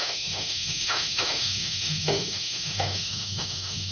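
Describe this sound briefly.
Chopped onions sizzling in hot sesame oil in an enamel pot while they are sautéed, with a steel ladle stirring and scraping against the pot in short, irregular strokes.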